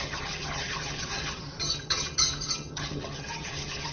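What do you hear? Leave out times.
Small wire whisk beating a thin liquid of apple molasses and water in a stainless steel pot, with steady sloshing and the metal wires ticking and scraping against the pot.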